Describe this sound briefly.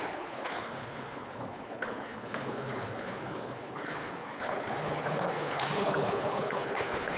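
Table tennis balls clicking sharply and irregularly off bats and table tops, the strokes of rallies at this table and at neighbouring tables.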